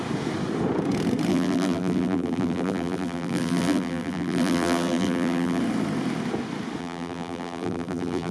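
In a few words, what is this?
car engine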